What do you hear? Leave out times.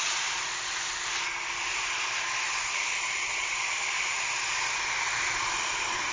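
Water spraying from a garden hose onto leafy shrubs.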